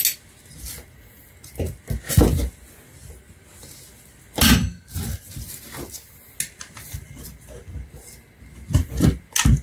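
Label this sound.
wire brush drill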